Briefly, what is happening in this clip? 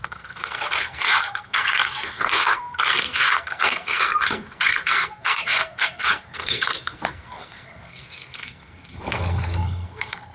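Scissors cutting through paper.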